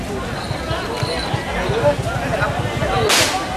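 Two loud cracks of a ritual whip, a sharp one just after the start and a louder one about three seconds in, over a crowd murmuring.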